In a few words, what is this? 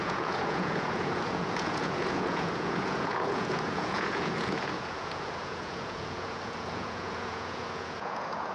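truck engine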